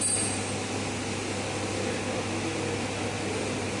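Steady ventilation hum in a small room, with one short, sharp metallic clink about a quarter second in as test clips are handled.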